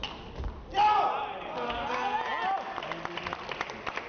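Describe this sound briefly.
Table tennis rally: the ball clicks sharply off bats and table in quick, irregular ticks.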